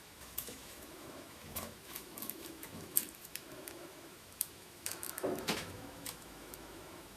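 Fingers picking and scraping at the worn, grimy surface of an old wooden plane body. It comes as a scattered run of small clicks and scratches, busiest about five and a half seconds in.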